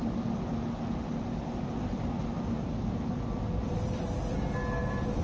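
Cabin running noise of a Tatra T3 tram in motion: a steady rumble of wheels on rail. About four seconds in, a brief thin wheel squeal joins it as the tram runs through a curve.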